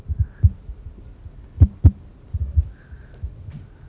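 Microphone handling noise: a series of dull low thumps, with two sharp knocks about a quarter second apart near the middle.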